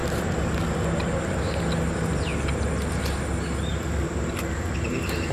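Steady outdoor background noise with a few short, faint bird chirps in the middle, and a thin steady high tone starting about four and a half seconds in.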